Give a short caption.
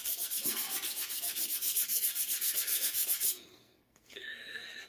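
Hand-sanding a wooden Telecaster guitar body with a round sandpaper disc on a knob-handled pad: quick, rhythmic rasping strokes that smooth down a tear-out patch filled with glue and sawdust.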